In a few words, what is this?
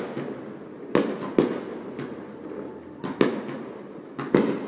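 fireworks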